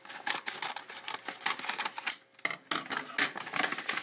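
Scissors snipping through a paper mailing envelope, then the envelope's paper rustling and crackling as it is pulled open by hand, in a quick run of sharp clicks with a short lull about halfway through.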